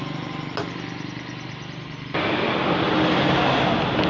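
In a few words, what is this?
road traffic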